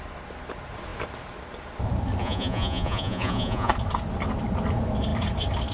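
A dog eating from a bowl: quick, irregular crunching and clicking of food against the bowl, starting about one and a half seconds in over a steady low background. Before that, only a few faint clicks.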